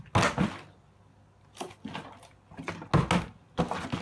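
Plastic water bottle being flipped and thudding down on a hard surface: a sharp knock about half a second in and two more close together a little after three seconds, with quieter handling rustle in between.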